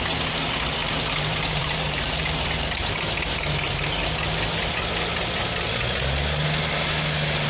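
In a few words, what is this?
tractor engine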